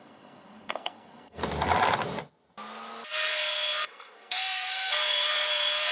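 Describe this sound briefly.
Table saw cutting spline slots across the corner of a plywood box held in a V-shaped jig.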